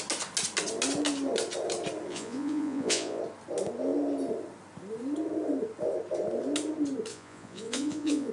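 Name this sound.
pigeon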